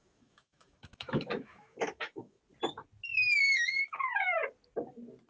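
An animal's calls: a string of short noises, then a high, wavering call about three seconds in, followed by a call that falls in pitch.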